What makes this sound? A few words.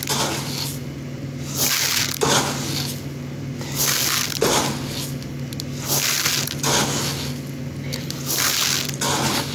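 pouring rice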